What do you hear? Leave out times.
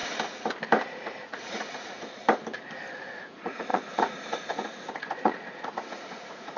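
Scattered light clicks and scrapes of a screwdriver working at a three-gang wall light-switch plate.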